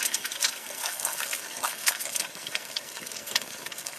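An egg frying in a pan over a wood fire: a steady sizzle with frequent small pops and crackles.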